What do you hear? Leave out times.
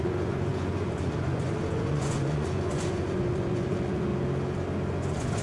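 Dennis Trident 2 bus's Euro 2 diesel engine with its ZF four-speed automatic gearbox, heard from inside the saloon.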